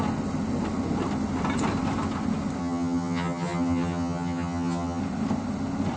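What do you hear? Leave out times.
Hyundai 220L crawler excavator's diesel engine running steadily under working load, with scattered knocks and scrapes from the bucket digging into rocky soil.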